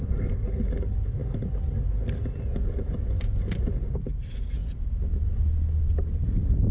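A steady low rumble fills the background, with a few light clinks of a spoon against ceramic bowls and of bowls on a metal tray.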